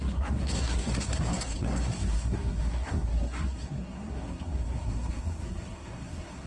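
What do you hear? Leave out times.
Class 399 Citylink tram-train approaching and passing close by.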